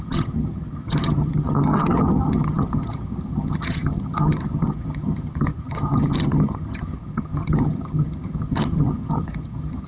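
Irregular knocks, creaks and crunching scrapes from a windsurf board and rig under sail, carried through an action camera's waterproof housing, with the loudest bump about two seconds in.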